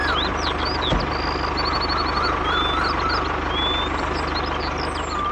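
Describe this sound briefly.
Steady engine running with a low, even hum.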